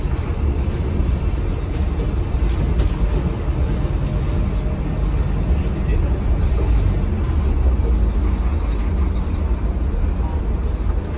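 Scania DC9 five-cylinder diesel engine of a rear-engined Scania K320HB city bus running steadily under way, heard from inside the passenger cabin as a low rumble.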